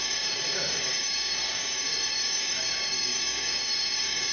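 Spindle of a KIWA KNH-426X horizontal machining center running at a constant speed of about 5,000 RPM, a steady whine made of many high tones that hold their pitch.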